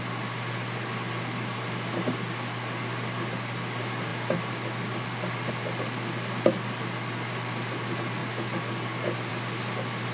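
A steady low hum fills the background, with a few faint, light ticks and scratches, the sharpest a little past the middle, as a caliper jaw is drawn along a thin maple veneer strip to score a line in it.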